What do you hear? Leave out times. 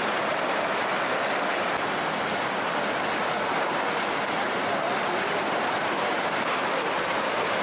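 Steady rushing of the River Usk in full flood, fast brown floodwater pouring past a stone bridge and through half-submerged trees.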